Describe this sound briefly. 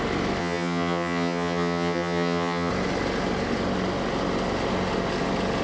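TroyBilt riding lawn mower's engine running steadily while mowing, with the cutting blades engaged. The level stays even throughout, with no change in engine speed.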